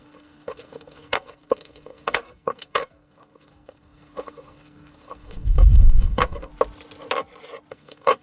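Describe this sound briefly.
Dried hydrangea heads rustling and crackling as they are wired onto a straw wreath ring, with scattered small clicks and crinkles from the handling and the binding wire.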